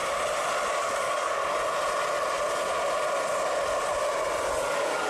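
RC scale Bell 429 helicopter powered by a real model turbine engine, hovering low: a steady turbine whine mixed with the rotor blades' rush. Near the end the pitch dips slightly as the helicopter moves off.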